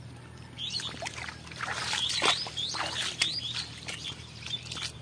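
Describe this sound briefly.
Small birds chirping in short rising notes again and again, with rustling and splashing of floating pond weed and water as a hooked fish is hauled in by hand.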